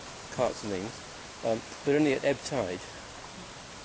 Efford Walk Two: Why Efford is called Efford - Why Efford is called Efford